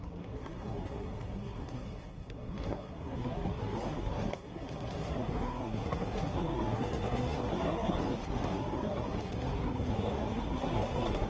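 Downhill mountain bike rattling and clattering over a rough dirt trail at speed, with wind rushing over a helmet-mounted camera's microphone: a steady, loud, rough rumble that dips briefly about four and a half seconds in.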